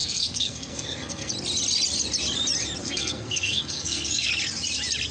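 Many caged parrots chirping and squawking at once: a dense, unbroken chatter of short, high calls.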